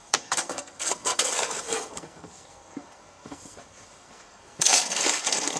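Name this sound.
snow shovel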